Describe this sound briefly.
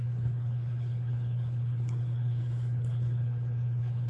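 A steady low hum throughout.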